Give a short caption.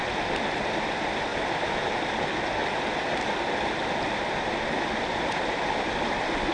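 Small rocky stream flowing over stones and little cascades: a steady rush of water.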